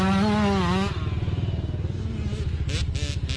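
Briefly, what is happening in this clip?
Small dirt bike engine revving up and down.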